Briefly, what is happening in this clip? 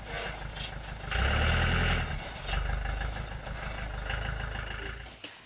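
Iveco box truck's diesel engine running as it is manoeuvred.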